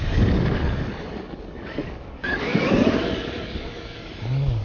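Traxxas X-Maxx 8S RC monster truck driving, its electric motor whining up and down in pitch over a rushing noise of wind on the microphone. A louder surge with a rising whine comes about halfway through.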